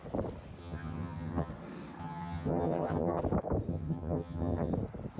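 Wind buffeting a phone's microphone, with handling rustle and a couple of knocks as it is carried out of a pickup cab. A low steady hum underlies the first half, and the wind gusts get much louder about halfway through.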